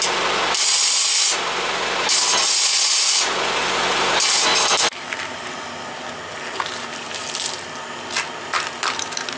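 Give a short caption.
Electric arc welding on a steel column.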